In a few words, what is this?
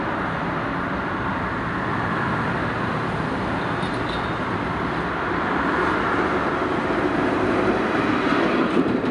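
traffic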